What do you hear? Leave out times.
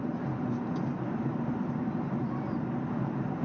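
Steady cabin noise inside a jet airliner in flight: a constant rush of engine and airflow noise with a deep hum underneath.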